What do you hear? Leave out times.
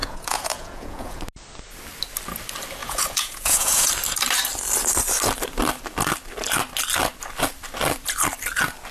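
Close-miked biting and chewing of frozen basil seed ice, each bite a sharp crunch of ice between the teeth.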